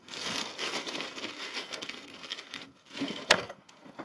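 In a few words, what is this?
handling noise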